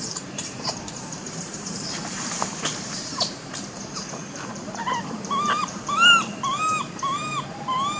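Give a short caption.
Baby long-tailed macaque crying.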